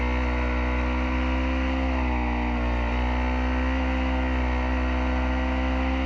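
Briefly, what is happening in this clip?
Onboard sound of a sport motorcycle's engine at speed on a race track. The engine note rises under acceleration and drops sharply at each of several gear changes.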